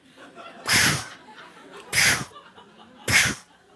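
A woman imitating gunshots with her mouth into a close microphone: three sharp, breathy bursts about a second apart, mock shots from a finger gun.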